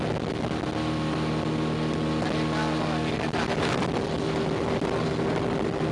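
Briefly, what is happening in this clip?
Motor of a flat-bottomed aluminium boat running steadily under way, with wind buffeting the microphone.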